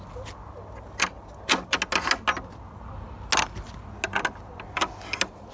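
Irregular sharp clicks and knocks, several in quick succession about one and a half seconds in and a few more later, from a wooden field gate and its black metal barrel bolt latch rattling.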